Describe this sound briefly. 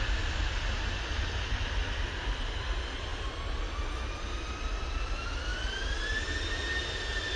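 Ryanair Boeing 737's jet engines on the takeoff roll.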